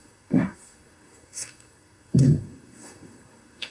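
Scattered handling noises from hand crocheting with yarn and a crochet hook: a few soft rustles and small clicks, with one louder thump about two and a half seconds in.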